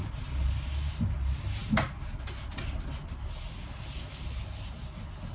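Cloth wiping and rubbing over a furniture surface while dusting, with a light knock about two seconds in and a few small clicks after it.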